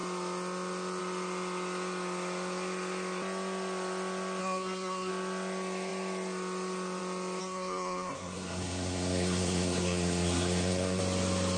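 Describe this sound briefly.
Fishing boat's engine running steadily.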